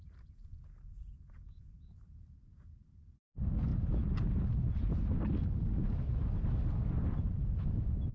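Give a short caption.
Footsteps of a hiker walking a dry dirt trail, a steady run of short steps.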